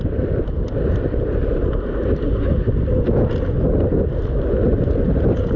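Mountain bike riding fast down dirt singletrack: steady wind buffeting the action camera's microphone over the rumble of knobby tyres on dirt, with scattered small clicks and rattles from the bike and trail.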